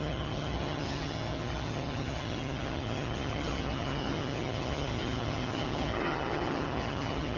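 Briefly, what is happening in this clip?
Steel-fabrication workshop noise.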